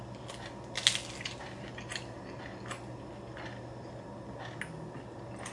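Mouth sounds of someone chewing cheese pizza close to the microphone: a few scattered crunches and clicks, the loudest a little over half a second in, over a steady low hum.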